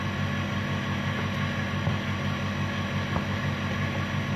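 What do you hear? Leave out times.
A kitchen knife tapping down onto a cutting board a few times as it cuts through soft fresh rice noodle sheets, over a steady background hum.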